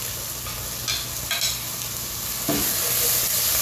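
Chopped bacon and calabresa sausage with garlic and onion sizzling in a pot as diced tomato is scraped in off a plate with a metal spoon, with a few sharp spoon clicks a little over a second in. The sizzling gets louder near the end as the pan is stirred.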